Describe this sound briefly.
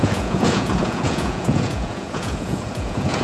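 Kobelco SK07 hydraulic excavator working close by: its diesel engine running with a steady rumble, under frequent irregular clanks and knocks from the machine as it digs in the mud.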